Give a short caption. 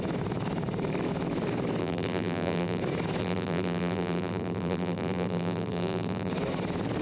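Dirt bike engine running hard close to the camera as the bike is ridden around a dirt track, revving up and down with the throttle, with other dirt bikes running nearby.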